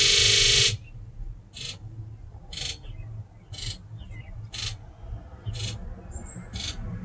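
Ford 7.3 L Power Stroke diesel's injectors during the injector buzz test. The long buzz of all injectors firing together cuts off about half a second in. Then single injector solenoids buzz briefly one after another in numerical order, about one a second, six times.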